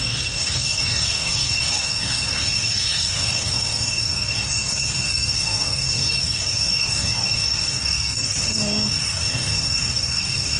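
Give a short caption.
A steady, high insect drone holding one pitch without a break, over a low constant rumble of outdoor ambience.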